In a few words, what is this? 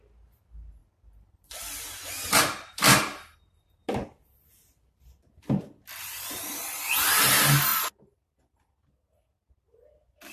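power drill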